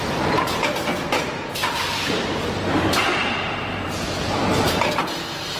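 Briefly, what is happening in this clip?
Aluminium ingot casting line running, with hard metal-on-metal clanks and knocks at irregular intervals, some ringing briefly, as the cast ingots travel along the mould conveyor.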